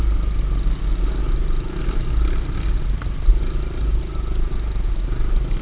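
Dirt bike engine running while riding a woods trail, a low rumble with rapid pulsing and no big revs, mixed with rumble from the ride on the microphone.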